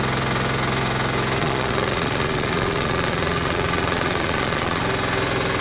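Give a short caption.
Engine of a homemade bandsaw mill running steadily as the saw head works along a log.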